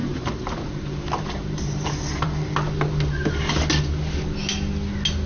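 Light clicks and knocks from a toddler handling a plastic toy kitchen's oven door and the play things inside it, a few scattered taps with sharper clicks near the end. A steady low hum runs underneath.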